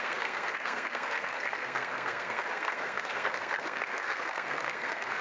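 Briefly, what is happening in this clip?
Audience applauding, a dense, steady clapping throughout.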